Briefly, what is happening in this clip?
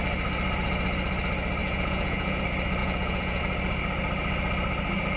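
1999 Lotus Esprit's 3.5-litre twin-turbo V8 idling steadily with an audible miss: two cylinders are getting no spark because of a fault in the ECU's coil-driver circuit.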